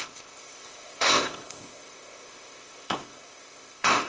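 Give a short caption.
Hammer blows on steel ring-making tooling: a few light taps and knocks.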